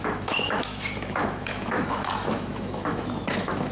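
Table tennis rally: the celluloid ball clicking off rackets and table in an irregular run of sharp knocks.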